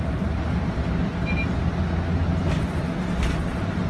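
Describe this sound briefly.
Mercedes-Benz city bus heard from inside near the front, its engine running with a steady low drone as it drives.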